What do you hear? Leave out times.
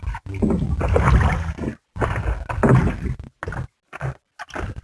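Wind buffeting the microphone and water sloshing against the hull of a small fishing boat at sea. The noise comes and goes in irregular gusts and cuts out abruptly several times.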